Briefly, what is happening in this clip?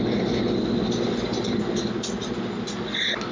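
A steady hum made of several even tones, starting at once and slowly fading.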